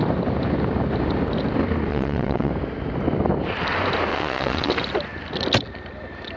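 Yamaha Ténéré 700's parallel-twin engine running under wind noise on a dirt track. About three and a half seconds in, a louder hiss comes as the tyres go through wet mud and puddles. About five and a half seconds in there is a sharp single impact as the bike crashes, and after it the engine keeps running at a low, steady note.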